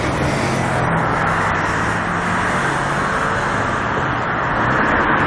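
Steady city street traffic noise, with a low engine hum in the first half.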